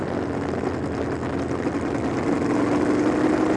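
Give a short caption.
Sprint car engine heard from on board at low speed.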